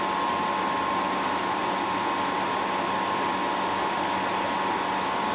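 Steady machine drone with a constant hum, even in level throughout, like a fan or air handling running nonstop.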